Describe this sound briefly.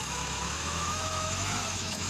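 Massey Ferguson tractor's diesel engine running steadily under load as it pulls a heavily overloaded trolley of earth.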